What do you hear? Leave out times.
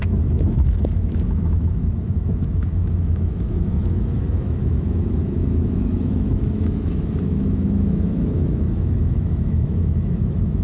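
A car being driven: a steady low rumble of engine and road noise, with a few faint clicks scattered through it.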